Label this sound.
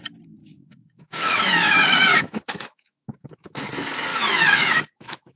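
cordless screwdriver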